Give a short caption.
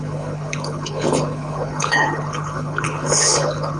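Close-miked hand-eating sounds.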